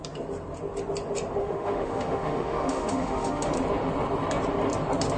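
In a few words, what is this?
garlic press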